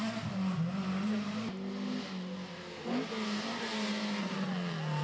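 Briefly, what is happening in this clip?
Rally car engines driven hard through a tight bend one after another. The revs rise and fall repeatedly as each car brakes, changes gear and accelerates away.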